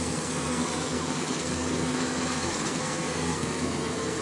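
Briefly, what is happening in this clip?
Diesel engines of Doosan Daewoo 140W wheeled excavators running steadily as the machines dig sand, an even drone with a low hum.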